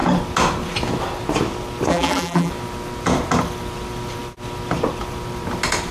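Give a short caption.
Irregular clicks, taps and metallic clatter of hand tools and small parts as a cover is taken off at the rear of a snowmobile's track and skid frame.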